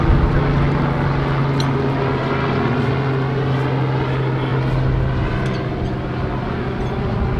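A steady engine drone: a continuous low hum with several held tones and no change in pitch.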